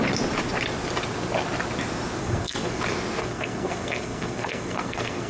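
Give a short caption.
Chewing a mouthful of burger with crispy onion rings.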